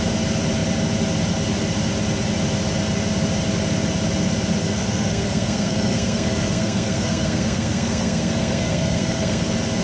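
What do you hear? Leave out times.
CNC lathe running with its spindle turning and no cutting yet, giving a steady machine hum with a few fixed tones.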